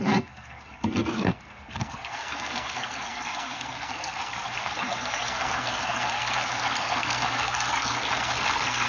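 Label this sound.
running water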